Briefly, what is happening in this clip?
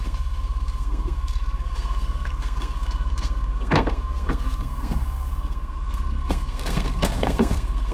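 A car's trunk being unlocked and handled.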